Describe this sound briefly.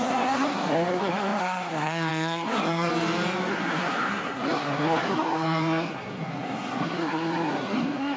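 Several radio-controlled model racing cars lapping a track, a mix of high motor notes rising and falling in pitch over one another as the cars speed up and slow down.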